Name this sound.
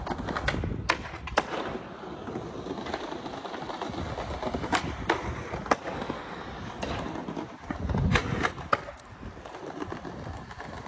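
skatepark riding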